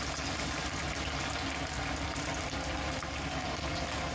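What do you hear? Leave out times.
Water running steadily from a tap.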